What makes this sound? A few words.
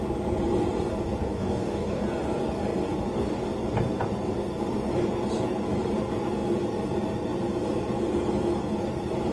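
angle grinder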